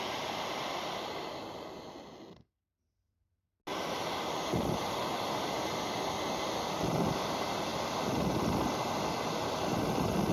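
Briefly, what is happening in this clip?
Gas torch flame running with a steady rushing noise.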